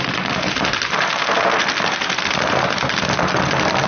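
Paintball markers firing rapidly: a dense, unbroken stream of overlapping pops from several markers at once.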